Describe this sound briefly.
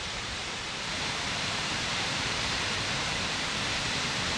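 Ulaan Tsutgalan waterfall, about 24 m high, pouring into its plunge pool: a steady rush of falling water.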